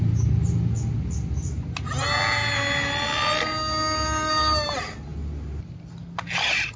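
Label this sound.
toy motor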